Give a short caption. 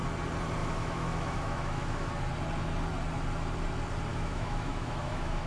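John Deere 6930 tractor's six-cylinder diesel engine running steadily under load while pulling a cultivator.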